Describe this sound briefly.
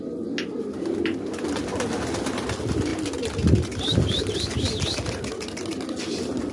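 A flock of domestic pigeons cooing steadily, many voices at once.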